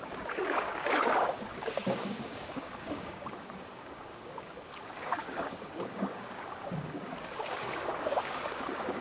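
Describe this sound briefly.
Small waves lapping and sloshing against a rock at the waterline of a calm sea. They come in irregular surges, with a few small splashes.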